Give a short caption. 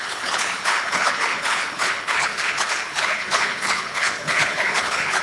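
Audience applause that starts abruptly.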